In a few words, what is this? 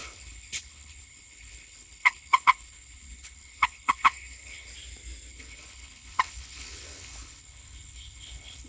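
frog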